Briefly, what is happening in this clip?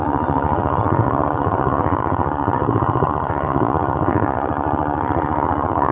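Royal Enfield Himalayan's single-cylinder engine running steadily as the motorcycle rides along, its firing pulses even and regular.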